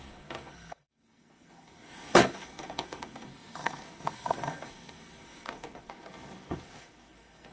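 Ninebot One S2 electric unicycle rocking back and forth on a rug: short whines from its motor, mixed with irregular clicks and knocks. The loudest is a sharp knock about two seconds in.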